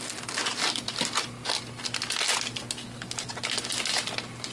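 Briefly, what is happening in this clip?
Foil booster-pack wrapper being torn open and crinkled.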